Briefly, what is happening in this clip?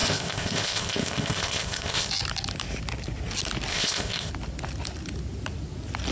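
Plastic packaging crinkling and crackling as it is handled, in irregular bursts with sharp cracks.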